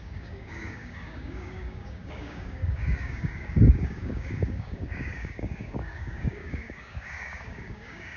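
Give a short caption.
Crows cawing over and over in short repeated calls.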